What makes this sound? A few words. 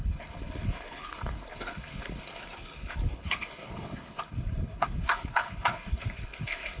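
concrete block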